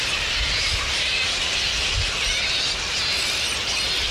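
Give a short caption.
A roosting colony of flying foxes chattering: a dense, unbroken mass of high squeaks and chirps from many animals at once.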